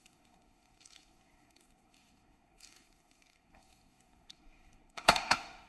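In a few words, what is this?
popcorn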